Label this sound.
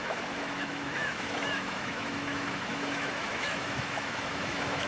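bird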